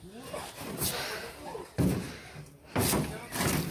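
A wooden crate full of seed potatoes being loaded onto a pickup truck bed: two thumps about a second apart, the first the louder.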